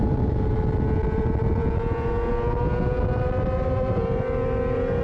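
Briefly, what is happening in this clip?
Yamaha R6 inline-four sportbike engine at high revs under race throttle, its pitch sliding down and climbing again, with a few abrupt drops as it shifts up while accelerating onto the straight, over heavy wind rush.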